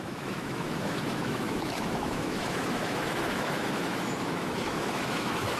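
Steady rushing of small waves breaking on the beach, with wind.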